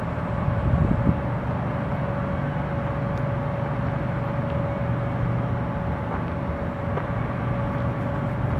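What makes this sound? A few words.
jet engine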